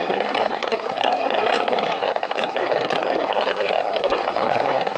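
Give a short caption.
Battery-powered Plarail toy train (a Thomas the Tank Engine model) running along plastic track: a steady motor-and-gear whir with frequent clicks and rattles from the wheels on the track.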